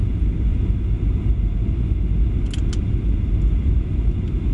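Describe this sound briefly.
Steady cabin noise inside a Boeing 737-800 in flight: a loud, even rumble of its CFM56 jet engines and the airflow past the fuselage, heard from a window seat over the wing.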